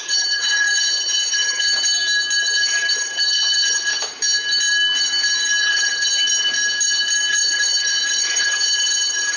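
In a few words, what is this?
alarm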